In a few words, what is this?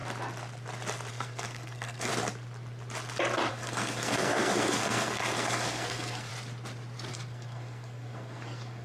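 plastic packaging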